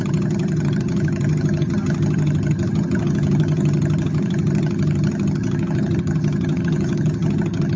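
V-twin cruiser motorcycle idling steadily through a newly fitted custom exhaust.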